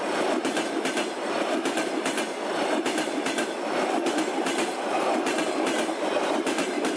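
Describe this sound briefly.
Passenger coaches of a train passing at close range: a continuous rumble and rattle of wheels on rail, with quick clicks as the wheels run over the rail joints.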